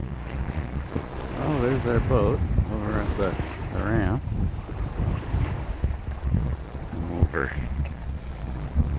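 Wind buffeting the microphone in a steady low rumble over choppy lake water, starting abruptly after a moment of silence. A voice breaks through briefly a few times.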